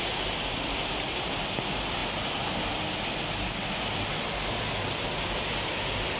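Heavy rain pouring down in a steady hiss, with a couple of brief faint ticks.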